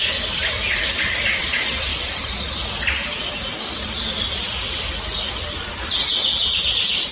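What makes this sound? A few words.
songbird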